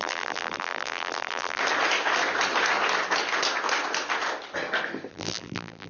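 Applause from a roomful of people clapping. It is full at first, then thins out and dies away near the end, with a few last claps.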